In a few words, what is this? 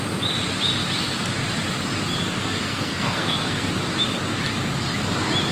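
bird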